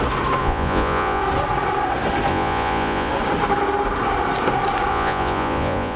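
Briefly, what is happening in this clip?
Clay roof-tile press machine running with a steady mechanical din and a shifting whine.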